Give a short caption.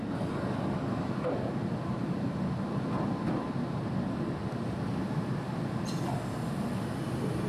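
Steady low rumble of machinery running, with no pauses or beat.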